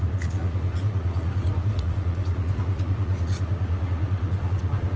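A steady low hum from a motor or engine running without change, with faint crackles of a plastic bag being handled over it.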